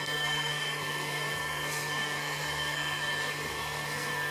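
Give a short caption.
Casdon toy Dyson DC22 cylinder vacuum cleaner running on suction.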